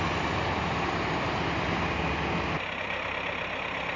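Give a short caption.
KAMAZ concrete mixer truck's diesel engine running steadily.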